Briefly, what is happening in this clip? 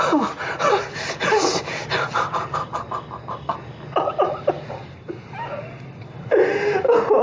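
A young man sobbing and gasping in fear, with panting breaths and whimpers between.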